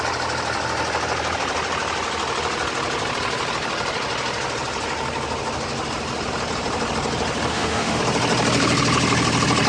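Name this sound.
truck engine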